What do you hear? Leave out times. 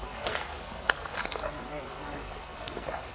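A steady, high-pitched chorus of crickets at night, with footsteps and faint, indistinct voices.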